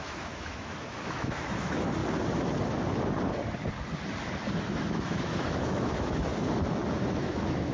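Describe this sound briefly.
Wind buffeting the microphone over water rushing and splashing along the bow of a moving boat.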